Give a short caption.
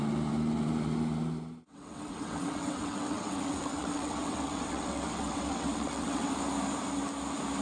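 Diesel engines of loaded light dump trucks pulling up a steep grade. The first truck's deep engine note rises slowly in pitch.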